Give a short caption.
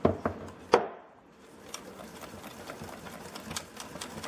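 Wire whisk beating pancake batter in a stainless steel mixing bowl: fast, steady clicking of the wires against the metal.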